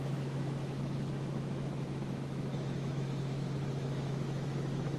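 Helicopter in flight, heard from inside the cabin: a loud, steady engine and rotor drone with a strong, unchanging low hum.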